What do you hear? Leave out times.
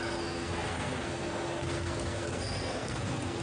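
Basketball game in a gym: a ball bouncing on the court, brief sneaker squeaks a few times, and players' voices echoing in the large hall.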